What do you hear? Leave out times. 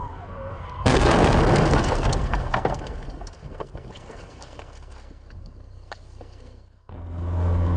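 Car crash.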